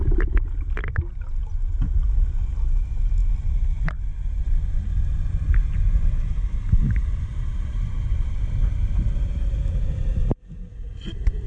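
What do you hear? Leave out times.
Underwater ambience through a GoPro's waterproof housing: a steady low rumble of water moving against the case, with scattered clicks.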